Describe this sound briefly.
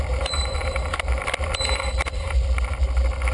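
Steady wind and riding noise on a bicycle-mounted camera's microphone, sped up fourfold, giving a constant low rumble.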